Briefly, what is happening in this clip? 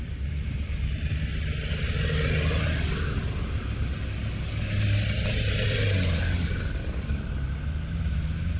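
All-terrain vehicle engine running steadily as the vehicle drives along a snowy track.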